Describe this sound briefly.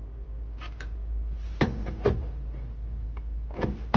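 Sharp plastic clicks and knocks from a gauge pod being handled and fitted under a dashboard, about seven in all.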